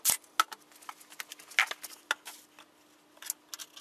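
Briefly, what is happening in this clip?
Many short, sharp clicks and knocks, some in quick runs, from wooden pieces and tools being handled and set down on a plywood work surface. A faint steady hum lies underneath.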